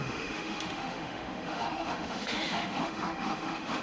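Handheld butane torch hissing steadily as it is passed over a wet layer of white acrylic paint on a canvas.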